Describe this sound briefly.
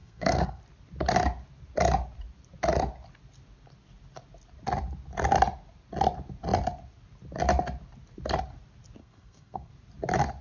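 A dog gnawing and chewing on a large bone.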